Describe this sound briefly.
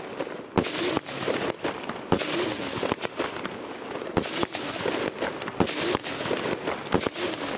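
Aerial fireworks going off.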